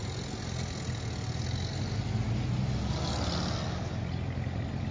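Old military jeep driving slowly past, its engine a steady low hum that swells about midway as it goes by.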